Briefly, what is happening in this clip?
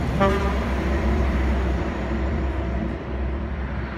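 Road traffic passing at night: a steady rumble of engines and tyre noise from cars and lorries.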